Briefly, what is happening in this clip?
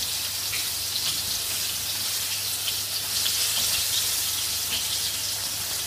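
Flour-coated chicken breast pieces shallow-frying in oil in a pan: a steady sizzle with small crackles and pops.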